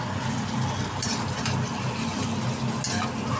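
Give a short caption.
Strips of meat and vegetables sizzling in oil in a wok while a metal spatula stirs and scrapes them, with scattered clicks of the spatula against the pan.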